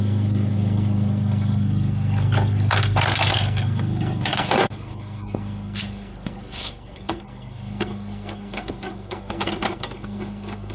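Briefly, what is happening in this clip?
Metal screws and brackets clinking and a screwdriver clicking against a plastic scooter top case as it is screwed onto its luggage rack.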